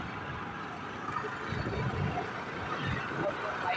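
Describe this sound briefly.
Road traffic noise on a town street.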